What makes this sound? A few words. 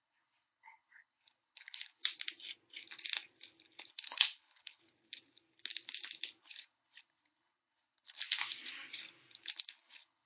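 slime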